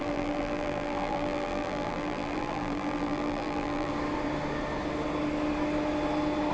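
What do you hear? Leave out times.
Unrenewed Hitachi IGBT VVVF inverter and traction motors of an E231-1000 series EMU, heard at the gangway between cars: a steady whine over the running noise, rising slowly in pitch as the train gains speed.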